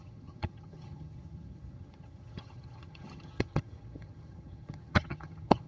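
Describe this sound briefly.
Stones being set down by hand on top of a tarp-covered cinder block wall, with scattered sharp knocks of rock on rock, about seven in all.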